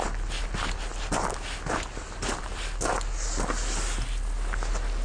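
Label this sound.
footsteps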